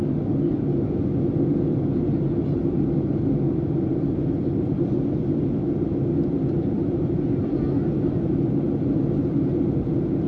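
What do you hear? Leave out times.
Steady cabin noise inside a Boeing 737-800 in flight: a low, even drone of its CFM56-7B engines and the airflow over the fuselage, unchanging throughout.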